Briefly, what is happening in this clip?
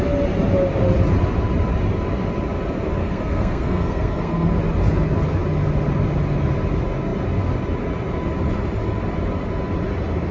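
R142A subway car running on the rails, heard from inside: steady wheel and car running noise.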